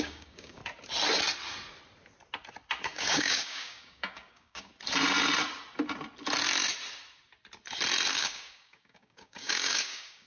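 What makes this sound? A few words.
impact wrench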